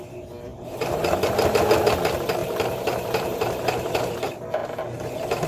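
Domestic electric sewing machine straight-stitching fabric, its needle running in a fast, even rhythm that picks up about half a second in.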